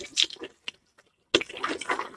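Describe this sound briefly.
Masala-coated fish shallow-frying in hot oil in a metal pan: the oil sizzles and crackles, with spoon strokes as hot oil is spooned over the fish.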